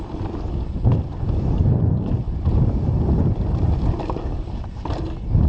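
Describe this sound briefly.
Mountain bike ridden fast downhill over dirt and gravel: wind buffeting the camera microphone, mixed with tyre rumble and frequent knocks and rattles from the bike over bumps.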